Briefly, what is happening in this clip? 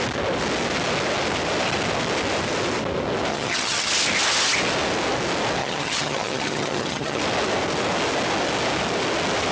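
Steady wind rush buffeting an action camera's microphone on a motorcycle moving at highway speed, with a few brief louder gusts now and then.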